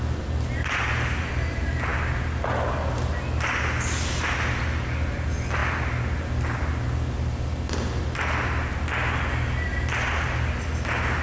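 Jai alai pelota cracking off the fronton walls and cestas in a rally, about a dozen sharp hits a half-second to a second apart, each with a short echo in the hall. A low steady hum runs underneath.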